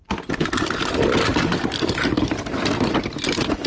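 Many small plastic action figures and toys clattering and rattling against one another as hands rummage through a plastic tote full of them, a busy run of clicks and knocks that starts just after the beginning.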